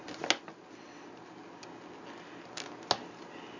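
Duct tape being peeled off a cardboard box, with two short sharp rips, one about half a second in and one about three seconds in, and quiet handling in between.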